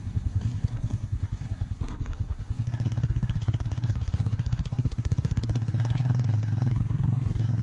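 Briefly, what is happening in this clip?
Quad (ATV) engine running with a steady pulse.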